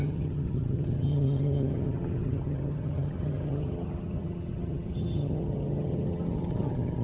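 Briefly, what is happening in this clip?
Sport motorcycle engine heard from the rider's seat under way.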